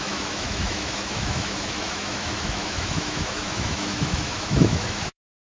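A steady, even hiss with a few soft low knocks, the loudest near the end. The sound cuts off abruptly about five seconds in.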